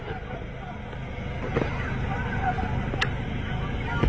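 Steady low rumble of idling vehicle engines and traffic, with several people's voices calling faintly in the background and one sharp knock about three seconds in.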